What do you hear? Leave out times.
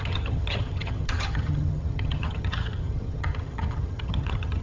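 Typing on a computer keyboard.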